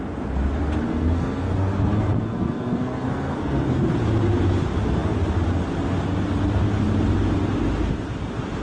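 Slow city traffic on a wet street: car and truck engines humming low, with a steady hiss of tyres on wet pavement.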